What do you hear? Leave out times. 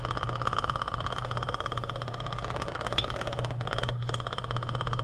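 Breadcrumbs crunching and scraping in a series of strokes as hands roll and press a chickpea ball in them.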